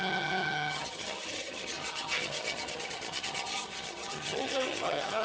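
A steady held tone cuts off about half a second in, followed by rapid, even rubbing or scraping strokes, several a second.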